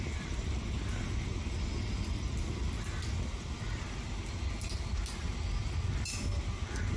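Steady low outdoor rumble of distant city noise and air on the microphone, with a few faint sharp clicks.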